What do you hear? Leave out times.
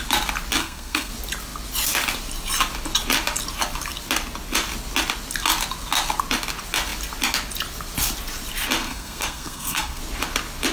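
Close-miked biting and chewing of crunchy frozen food.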